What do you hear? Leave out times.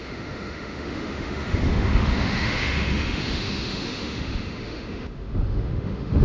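Rough sea surf breaking against a sea wall and washing back, with wind buffeting the microphone.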